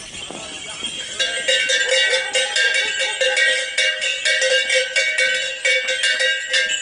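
Metal bells jangling and ringing in quick, uneven strokes, loud from about one and a half seconds in and thinning out near the end.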